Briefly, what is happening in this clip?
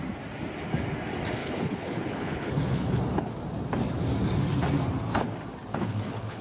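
Tram passing close by.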